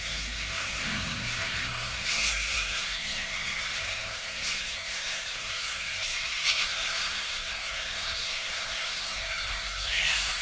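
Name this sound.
electric shaver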